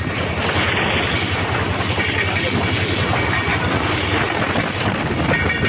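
Diesel-electric locomotive under way, heard from its front end: a steady loud engine drone mixed with rolling wheel-on-rail noise and a rapid flutter.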